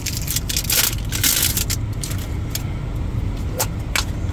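Handling noises from a toy egg being picked up and fiddled with: a few short clicks and rustles over a steady low rumble of a car's cabin.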